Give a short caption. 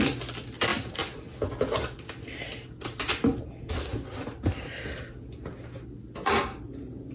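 Packing tape being pulled off its roll and pressed onto a cardboard box. There are several noisy rips of tape.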